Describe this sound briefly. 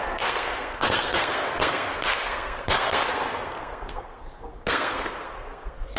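An irregular run of sharp bangs with crackling in between.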